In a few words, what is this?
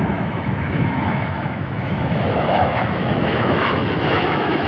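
jet aircraft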